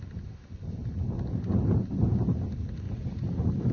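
Low, irregular rumbling noise of wind and handling on a camera's microphone, growing louder about a second in.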